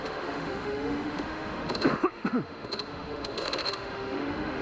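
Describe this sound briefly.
Wind rushing over the microphone and road noise while riding a Zero 10x electric scooter along a city street at speed, with a steady, slightly wavering whine underneath.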